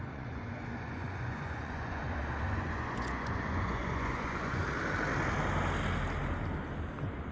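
A road vehicle passing by, its tyre and engine noise swelling to a peak about five and a half seconds in and then fading away.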